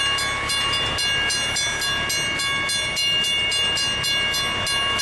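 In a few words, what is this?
crossing bell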